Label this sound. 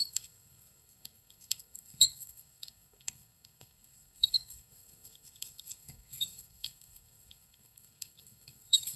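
scissors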